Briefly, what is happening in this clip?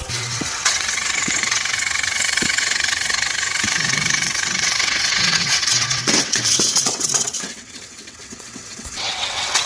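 Motorized Thomas & Friends toy train engines running on plastic track.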